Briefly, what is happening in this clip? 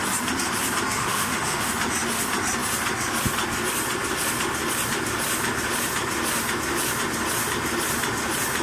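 Heidelberg GTO 46 sheet-fed offset printing press running, a steady mechanical clatter with an even, fast rhythm from its cycling mechanism.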